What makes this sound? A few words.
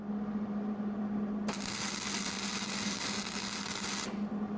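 welder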